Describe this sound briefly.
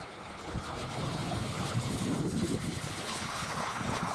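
Jet Munt 100 model gas turbine of a YT Pantera radio-controlled jet, whining in flight as the plane passes overhead.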